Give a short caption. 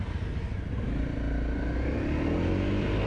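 Honda CRF250 dirt bike's single-cylinder engine running under way, its pitch repeatedly rising and falling as it is revved and shifted, over a steady low rumble of wind on the microphone.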